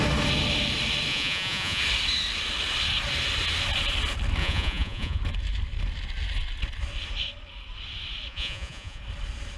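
Wind rumbling and hissing over a helmet-mounted camera's microphone as a skydiver's parachute opens. The rush is loud at first and dies down to a softer rumble as the canopy inflates and the fall slows.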